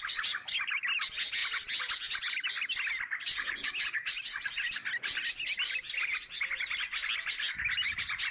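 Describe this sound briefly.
Dense, unbroken chorus of overlapping bulbul calls and chatter: yellow-vented bulbuls (trucukan) and sooty-headed bulbuls (kutilang) calling at once at a steady level.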